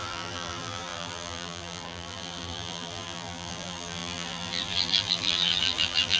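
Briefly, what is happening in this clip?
Small electric coaxial RC helicopter whining in flight, its motor pitch rising and falling.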